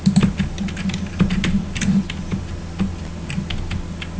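Computer keyboard being tapped: faint, irregular key clicks, a few per second.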